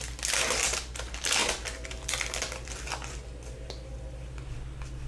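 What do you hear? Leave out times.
Hockey cards and a foil pack wrapper being handled.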